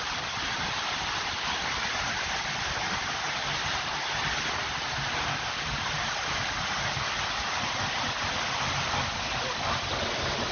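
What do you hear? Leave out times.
Seljalandsfoss waterfall.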